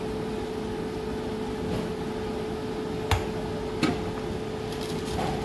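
Egg curry simmering in a pan, a steady hiss of bubbling gravy over a constant hum, with three sharp clicks scattered through.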